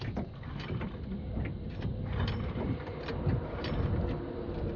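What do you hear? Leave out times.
Predator 420cc single-cylinder engine of a longtail mud motor running steadily at speed.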